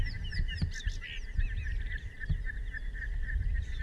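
Frog chorus: a steady pulsing trill with many quick falling chirps above it, over a low rumble with a few soft thumps.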